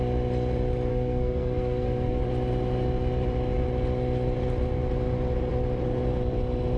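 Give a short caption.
Sport motorcycle's inline-four engine running at a steady cruise, its pitch holding constant, with wind and road noise underneath.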